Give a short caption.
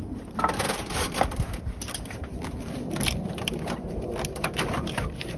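Scattered clicks, light knocks and scraping of plastic and metal parts as a car radiator is worked loose and eased out past its hoses and wiring in the engine bay.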